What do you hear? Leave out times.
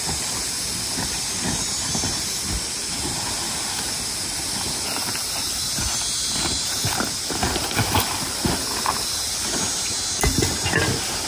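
Steady high hiss of outdoor ambience.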